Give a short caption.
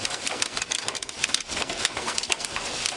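Heavy rain mixed with hail pelting down without a break, with many sharp ticks and clicks of hailstones striking hard surfaces.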